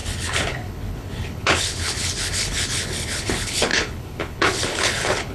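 Hand sanding a shellac-finished wooden wrist rest with fine sandpaper: a light scuff between coats to knock down roughness left by the first coat. A few quick short strokes, then one long stroke of about two seconds, then a shorter one near the end.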